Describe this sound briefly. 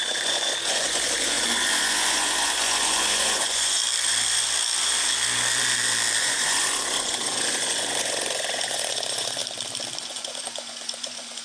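A 480KV brushless outrunner motor spinning a direct-driven RC monster-truck wheel.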